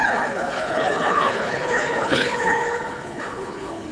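A performer's voice over a stage microphone, with long gliding pitches, and chatter in the hall behind it.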